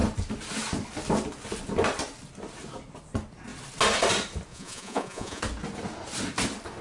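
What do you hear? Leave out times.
Cardboard trading-card boxes being handled.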